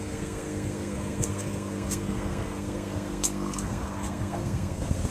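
Steady mechanical hum with several faint light clicks as small carburetor parts are handled.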